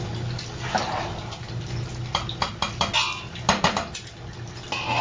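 Metal spoon knocking and scraping against a cooking pot of simmering rice and potatoes: a handful of irregular clicks and knocks over soft bubbling of the cooking water, with a steady low hum underneath.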